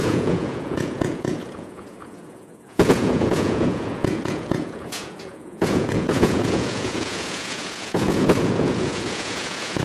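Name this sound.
fireworks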